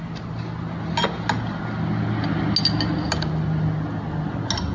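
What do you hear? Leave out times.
Scattered sharp metal clinks and clicks of spanners on the router spindle's collet nut and tools being handled during a manual tool change.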